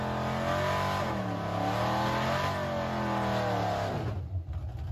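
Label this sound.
car engine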